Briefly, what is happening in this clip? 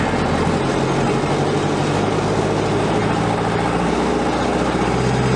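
Deutz four-cylinder diesel engine of a 2004 Woodchuck WC12A trailer wood chipper starting.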